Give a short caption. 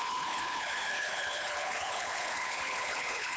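Concert crowd cheering and applauding, with long high shouts held above the clapping.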